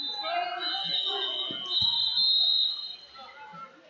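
Referee's whistle blowing long, steady blasts, with a second whistle at a lower pitch overlapping, over voices in the hall. The blasts stop the action on the mat, and a thump comes about two seconds in.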